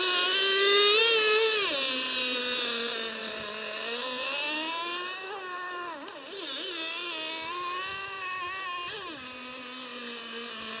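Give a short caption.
Small .28 nitro glow engine of a handmade wooden RC boat running at high revs as the boat speeds over the water, its pitch rising and falling again and again as it turns and passes.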